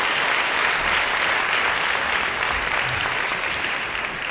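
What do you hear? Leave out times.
Audience applauding.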